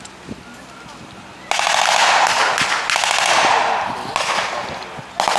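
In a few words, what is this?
gunfire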